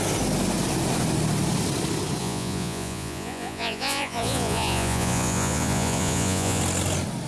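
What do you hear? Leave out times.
Swaraj 855 tractor's three-cylinder diesel engine running as it drives through a shallow river, water churning around its wheels.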